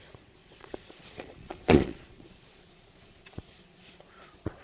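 A pickup truck door shutting once, about two seconds in, with a few lighter clicks and knocks before and after it.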